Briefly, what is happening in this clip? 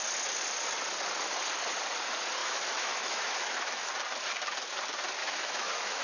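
Live-steam model locomotive in Southern Pacific Daylight livery running with its train of passenger cars: a steady hiss and rattle of wheels on the track, with many fine clicks throughout.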